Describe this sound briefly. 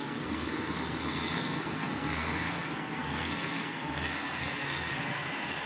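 Cat 120 motor grader's diesel engine running steadily at a constant pitch as the machine drives along the dirt slope.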